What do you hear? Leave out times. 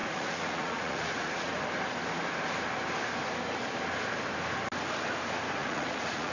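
Tour boat's engine running steadily under way, a constant low drone with a rushing noise over it.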